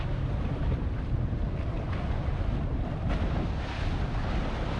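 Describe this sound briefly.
Express cruiser's engine running at low, manoeuvring speed as it comes alongside a dock, with propeller wash churning the water and wind buffeting the microphone in a steady low rumble.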